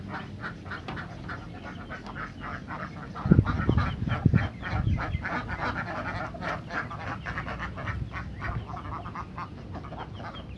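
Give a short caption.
A flock of domestic ducks quacking in a rapid, continuous chatter.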